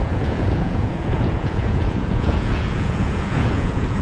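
Wind rushing over the microphone of a riding motorcycle, with the bike's engine and road noise running steadily underneath.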